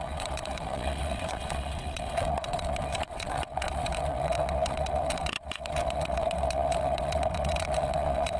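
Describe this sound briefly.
Bicycle riding over a bumpy grass and sand trail, heard through a handlebar-mounted action camera.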